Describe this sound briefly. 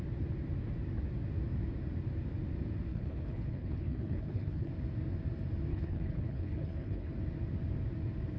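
Cabin noise inside a Boeing 787-8 airliner in flight: a steady deep rumble of airflow and engines.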